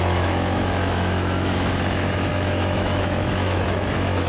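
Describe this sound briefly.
Engine running steadily, a low constant drone that holds one pitch throughout.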